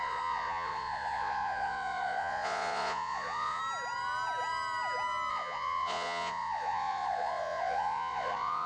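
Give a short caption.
Several fire engine sirens sounding at once: overlapping wails rise and fall.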